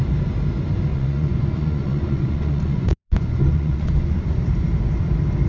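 Steady low rumble heard inside the cabin of a Boeing 777-300ER during its landing rollout on the runway. The sound cuts out completely for a moment about three seconds in.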